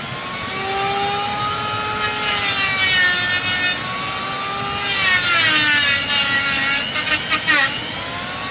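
A motor running, its pitch rising and falling slowly, with a few quick dips and recoveries near the end.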